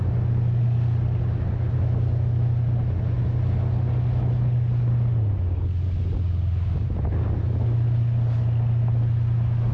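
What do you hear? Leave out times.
Towboat's engine running steadily under load while towing another boat on a line, its low hum shifting slightly in pitch a few times. Wind buffets the microphone over the rush of the wake.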